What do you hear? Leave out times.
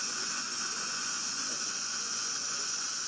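Dental suction hissing steadily without a break.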